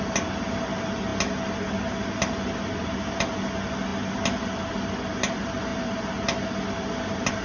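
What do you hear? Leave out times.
Pulsed jewelry laser welder firing on metal plates.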